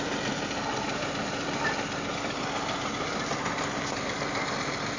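Truck-mounted borewell drilling rig's engine running steadily at a constant speed, with a faint click about four seconds in.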